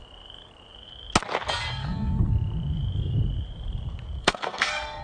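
Two 9mm shots from a Mossberg MC1 subcompact pistol about three seconds apart, each followed a moment later by the ringing clang of a distant steel target being hit.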